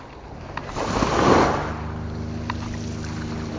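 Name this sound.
sea waves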